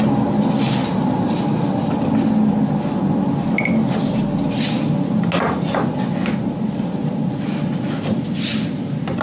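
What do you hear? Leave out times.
Glued-up end-grain wooden strips knocking and clacking against each other and sliding on a wooden workbench as they are shifted into a pattern: scattered sharp knocks, several in quick pairs.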